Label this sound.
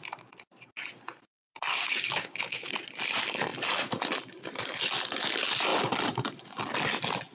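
packaging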